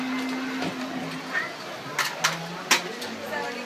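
Voices of people talking, with three sharp clicks a little past halfway through.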